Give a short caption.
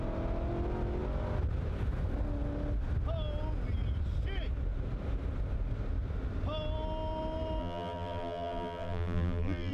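Cabin sound of a C6 Corvette Z06's 7.0-litre V8 under hard acceleration.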